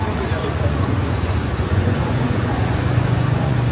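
Garbage truck's diesel engine idling close by, a steady low rumble, with street traffic and passers-by talking.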